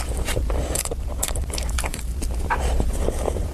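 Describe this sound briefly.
Close-miked chewing of a mouthful of soft cream-frosted layer cake: wet mouth smacks and sharp clicks at irregular intervals, over a low steady hum.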